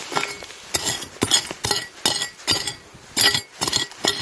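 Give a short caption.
Metal-bladed hand digging tool chopping into dry, stony soil.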